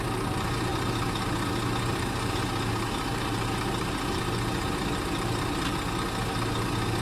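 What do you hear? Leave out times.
Heavy machinery engines idling steadily with a low hum.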